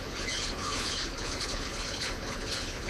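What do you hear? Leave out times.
Massey Ferguson 254S tractor running with the Welger WSA 350 small-bale baler hitched behind it, a steady engine note under dense mechanical clatter.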